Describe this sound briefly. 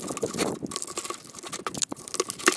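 Rustling and crinkling of sealed plastic medical packets and nylon webbing being handled and slotted into an organizer by hand, with irregular small clicks and knocks.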